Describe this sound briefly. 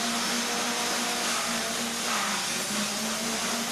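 Small engine-driven forage chopper running at high speed with a steady whine.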